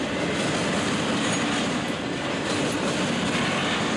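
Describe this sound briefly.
Norfolk Southern double-stack intermodal freight train passing close.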